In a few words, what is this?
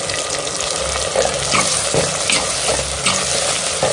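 frying food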